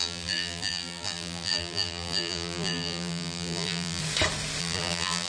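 Sliced lemongrass and chili sizzling in hot butter and oil in an aluminium wok, stirred with a utensil that taps against the pan about two or three times a second.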